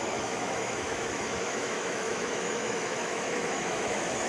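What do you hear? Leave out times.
Bissell ProHeat 2X Revolution Pet Pro upright carpet cleaner running steadily, a rush of suction with a high whine on top, as it pulls water back up out of the carpet.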